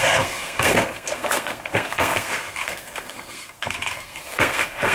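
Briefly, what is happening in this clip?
Plastic shrink-wrap on a cardboard cookie box crinkling and crackling as the box is handled and turned over, in irregular bursts with sharp clicks.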